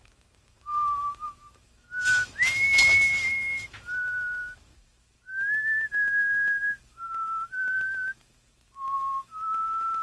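Someone whistling a slow tune in single clear notes, each held for about half a second to a second, with short gaps between. A burst of rustling, rattling noise comes in about one and a half seconds in and lasts under two seconds, under one long note.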